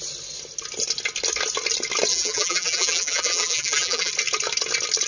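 Hot oil sizzling and crackling as a maida-batter-coated suzhiyam ball deep-fries in it. The sizzle starts as the ball goes in and grows louder about a second in.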